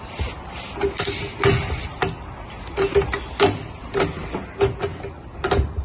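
Light metallic clicks and ticks, irregular, roughly two a second, some with a short ring: a hex key and bolt knocking against the aluminium extrusion of a 3D printer's x-axis while it is being mounted.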